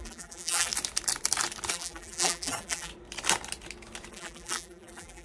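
Foil trading-card pack wrapper crinkling as it is torn open and handled. It is a dense rustling crackle that starts about half a second in and thins out near the end.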